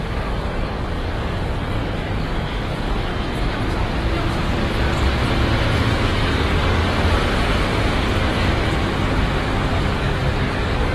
Beitou Station, Taipei City - Walking at the station
Walking at the station, traffic sound, From the station hall to the platform
Beitou District, Taipei City, Taiwan